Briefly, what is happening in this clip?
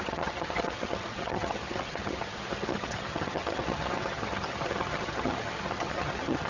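Steady rain falling, with many separate drops striking close by as short ticks.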